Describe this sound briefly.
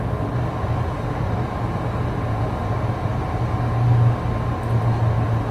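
Wall-mounted air conditioner running: a steady hum and rush of air.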